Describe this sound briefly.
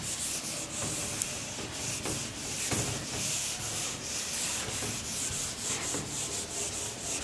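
Handheld whiteboard eraser rubbed across a whiteboard in repeated strokes, wiping off marker writing.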